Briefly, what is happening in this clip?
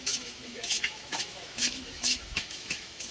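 Metal spoons clicking and scraping against cake layers and dishes as cream is spread on, a series of short light ticks at irregular intervals.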